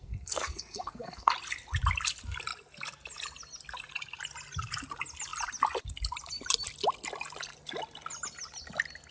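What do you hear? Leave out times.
A bird repeats a short falling chirp over and over.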